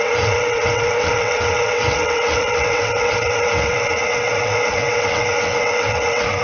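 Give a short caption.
Electric drain-snake machine running steadily, its spinning cable being fed down a toilet drain line to clear a blockage.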